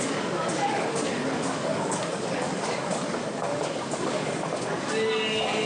London Borough of Southwark, Greater London, UK - Evening Standard Vendors London Bridge Station
Duo by two Evening Standard Vendors during the evening rush hour.